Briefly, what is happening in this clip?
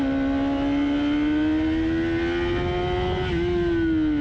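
Honda CBR1000RR Fireblade's inline-four engine running hard at high revs around a racetrack. Its pitch rises and falls slowly with speed.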